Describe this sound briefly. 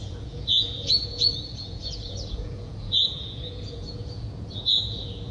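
Small birds chirping outdoors.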